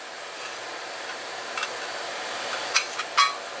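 Pieces of bent sheet steel being handled and set down on a wooden workbench: a few light clicks and a brief metallic clink over a steady background noise.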